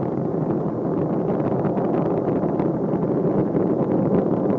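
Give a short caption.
Steady, rushing roar of Space Shuttle Discovery's ascent, from its solid rocket boosters and main engines, heard from the ground and slowly growing louder.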